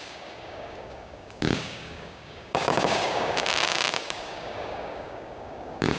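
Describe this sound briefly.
Aerial firework shells bursting in a long string of sharp bangs.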